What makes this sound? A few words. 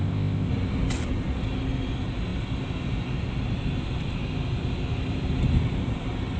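car interior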